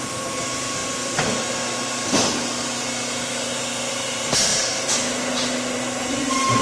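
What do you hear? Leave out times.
Concrete block making line running: a steady hum of electric motors with several steady tones, broken by a few sharp knocks at irregular spacing as wooden pallets move along the chain conveyor.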